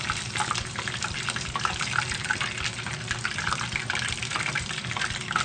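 Pieces of karaage (Japanese fried chicken) frying in shallow hot oil in a frying pan, with a steady, dense sizzle and crackle.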